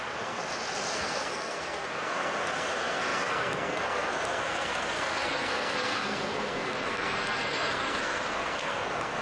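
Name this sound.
ambient noise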